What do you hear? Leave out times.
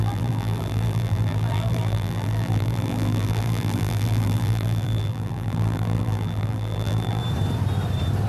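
Busy market street: steady motorcycle and car traffic rumble under crowd chatter, with short high horn toots now and then.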